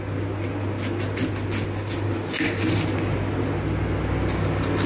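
Kitchen knife slicing a red onion into rounds on a wooden cutting board: a series of faint crisp cuts, with one sharp knock of the blade on the board about two and a half seconds in.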